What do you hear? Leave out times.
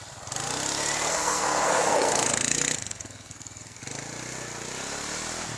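Kymco Maxxer 300 quad's single-cylinder four-stroke engine revving hard and falling back again and again during controlled power slides. A hiss of spinning tyres on gravel and slush runs under it.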